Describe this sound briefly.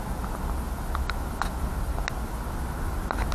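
A few sharp clicks close by, four in all and unevenly spaced, the last two the loudest, over a faint low rumble.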